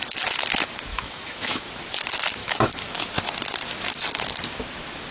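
Hockey card pack wrappers being torn open and crinkled by hand, in several short bursts of rustling. A single sharp click comes about halfway through.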